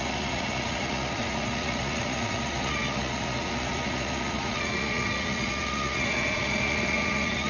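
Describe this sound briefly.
A motor vehicle engine running steadily.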